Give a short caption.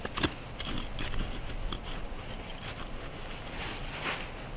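A small metal hand tool scraping and picking through dry, gravelly soil, with many irregular sharp clicks of metal striking small stones.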